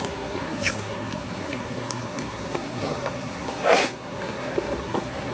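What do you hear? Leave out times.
Close-miked chewing and mouth sounds of eating a soft steamed bao bun dipped in goto rice porridge.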